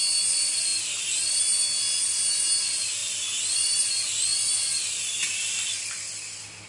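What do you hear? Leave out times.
Small toy helicopter's electric motors and rotors whining in flight, the pitch swelling up and down over and over as it hovers.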